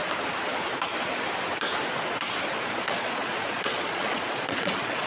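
Sharp knocks of a tool striking bamboo, about one every three-quarters of a second, with two close together near the end, over the steady rush of river water.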